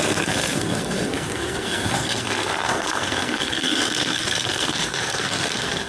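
Battery-powered TrackMaster Timothy toy train running on its plastic track: the small geared motor whirs with a fast, steady mechanical clicking.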